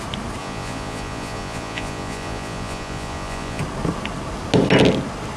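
A small slotted screwdriver working on a small plastic push switch: a few faint ticks and scrapes, then a short burst of louder clicks and knocks about four and a half seconds in.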